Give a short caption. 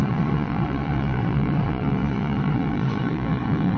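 Hong Kong MTR M-train (Metro-Cammell electric multiple unit) running at a steady speed, heard from inside the car: a loud, even rumble of wheels on rail with the noise of the moving train.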